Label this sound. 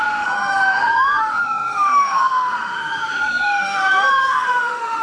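police siren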